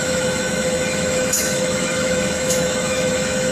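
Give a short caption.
CK6160Q CNC wheel repair lathe running a turning program, its spindle spinning a wheel while the tool feeds: a steady machine hum with a constant whine.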